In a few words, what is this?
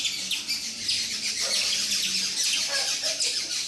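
squirrel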